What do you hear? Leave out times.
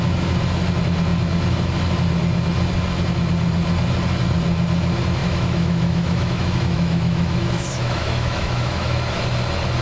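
JET JMD-15 mill/drill's spindle running steadily while an end mill cuts a slot in a cast-iron brake rotor, a loud hum under a hiss of cutting.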